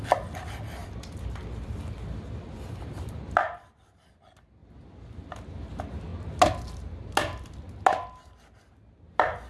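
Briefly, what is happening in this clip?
A meat cleaver chopping raw chicken into pieces on a wooden cutting board: about twenty sharp, irregular blows, each with a brief ring from the blade.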